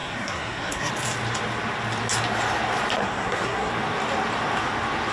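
Close-up chewing and wet mouth sounds of a person eating a spoonful of white rice and fried fish, with scattered small clicks and one sharper click about two and a half seconds in.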